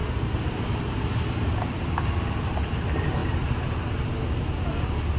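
Steady low background rumble of outdoor noise, with a few faint ticks and two brief faint high chirps.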